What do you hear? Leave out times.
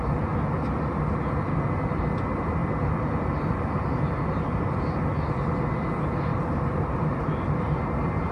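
Steady cabin noise of an Airbus A319 in flight, heard from a window seat over the wing: the CFM56 turbofan engines and rushing airflow, with a faint steady high whine running through it.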